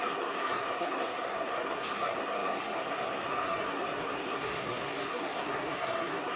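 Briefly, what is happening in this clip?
Budapest Metro M3 train running, heard from inside the passenger car: steady rumble of wheels on rail with a motor whine that slowly rises in pitch as the train gathers speed.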